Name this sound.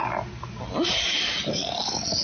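laughter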